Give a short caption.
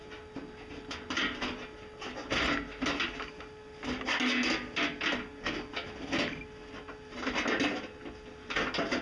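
Hand-held aviation tin snips cutting thin sheet metal.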